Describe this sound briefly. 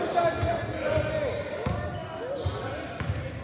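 A basketball bouncing on a hardwood gym floor, with players' and spectators' voices in a large gym hall.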